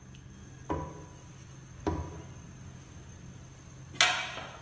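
A wooden spoon knocks twice on the rim of a metal cooking pot, each knock ringing briefly. About three and a half seconds in comes a louder, rattly clatter. A steady low hum runs underneath.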